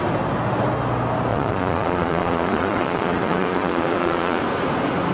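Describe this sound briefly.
Steady road traffic noise from vehicles passing on the road.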